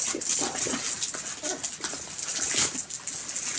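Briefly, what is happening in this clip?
Rustling and handling of packaged gifts as things are pulled out of a Christmas stocking: a string of small clicks and crinkles.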